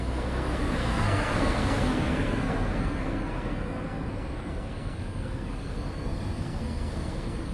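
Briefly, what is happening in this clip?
Road traffic: a steady low rumble, with two vehicles passing.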